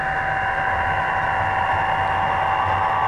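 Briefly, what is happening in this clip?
HO-scale EMD SD40-2 model's onboard sound system blowing a multi-chime air horn in the grade-crossing pattern: long, long, short, long. After the horn it plays a steady diesel engine running sound that grows slowly louder as the locomotive approaches.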